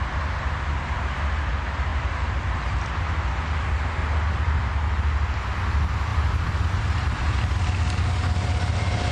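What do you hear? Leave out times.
Siemens ES64U2 (class 182) electric locomotive hauling a freight train on approach.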